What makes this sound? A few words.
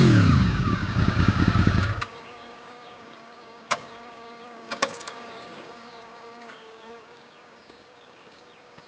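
motorcycle exhaust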